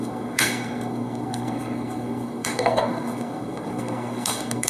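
Sharp clicks from a stack of 3D-printed plastic face-shield headbands being twisted by hand to pop the stacked frames apart: about four clicks, the loudest about half a second in and two close together near the end.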